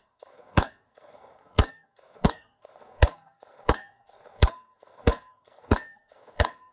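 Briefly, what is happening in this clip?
A 9mm Walther PPQ M2 pistol firing 124-grain ball at a steady, deliberate pace.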